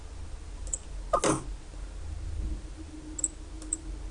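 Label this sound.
computer mouse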